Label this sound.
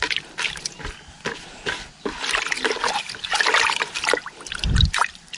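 water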